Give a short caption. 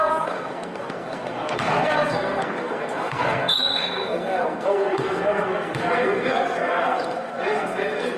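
Sounds of a basketball game on a hardwood gym floor: a ball bouncing, brief sneaker squeaks, and players and spectators calling out.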